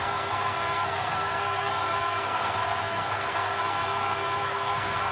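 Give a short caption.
Metal lathe running steadily, with a hacksaw blade held against the spinning workpiece to cut it off, making a continuous scraping hiss over a few steady tones from the machine.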